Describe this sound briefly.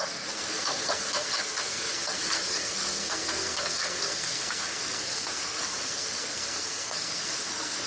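Egg noodles and greens sizzling loudly in a hot wok, with steam hissing.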